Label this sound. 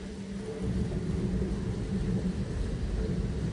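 ride vehicle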